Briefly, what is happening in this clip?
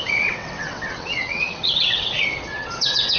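Woodland songbirds singing and calling: several birds with overlapping chirps, trills and short whistled phrases.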